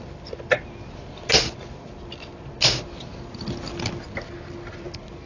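Two sharp plastic clicks about a second and a half apart as a DDR4 memory module is pressed down into its DIMM slot and the slot's retention tabs snap shut: the sign that the module is fully seated. A smaller click comes just before them.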